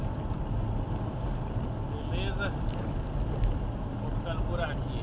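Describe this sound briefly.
Steady low rumble of a car driving on the highway, heard from inside the cabin.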